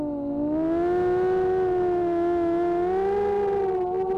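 Brushless motors and 6x3 propellers of a BlackWidow 260 racing quadcopter whining, close to the onboard camera. The pitch dips about half a second in, climbs again and holds steady, then wavers near the end as the throttle changes.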